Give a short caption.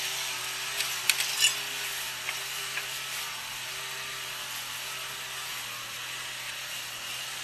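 Small engine droning steadily, most likely the lawn mower cutting the grass nearby, with its pitch wavering slightly. A few light clicks and taps as wood and tools are handled.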